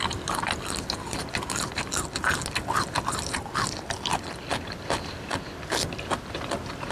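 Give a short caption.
Close-miked chewing and biting of raw beef dipped in chili sauce.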